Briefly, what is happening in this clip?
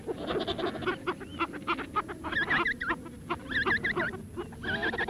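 Penguins calling in a group: a rapid run of many short, overlapping calls and squawks.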